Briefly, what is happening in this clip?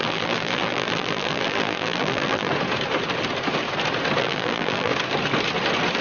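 Steady rain: an even hiss of many drops falling, with no let-up and no thunder.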